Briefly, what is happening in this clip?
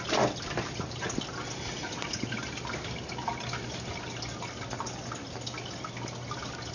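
Water dripping and trickling in an aquarium tank over a low steady hum, with a few louder drops that fall slightly in pitch.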